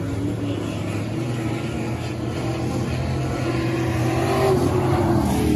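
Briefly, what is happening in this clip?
A pack of dirt-track race cars running hard around the oval, several engines at once.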